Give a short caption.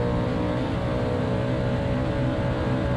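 Cracker box race boat's small-block Chevy V8 running hard through open exhaust headers at racing speed, its pitch dipping briefly several times and climbing back, over a constant rushing noise.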